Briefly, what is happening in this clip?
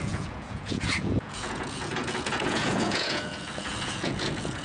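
BMX bikes riding and jumping on a concrete skatepark: tyres rolling on concrete, with frequent knocks and clatters of landings and bike parts.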